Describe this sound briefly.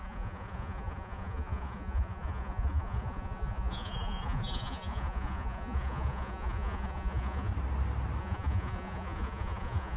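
Garden birds chirping in short repeated calls.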